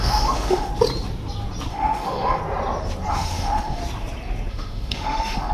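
Dogs play-wrestling, heard faintly, with soft scattered vocal sounds.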